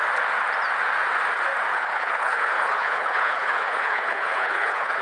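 Steady rushing of wind and road noise from riding an e-bike in traffic, with no distinct pitch or beat.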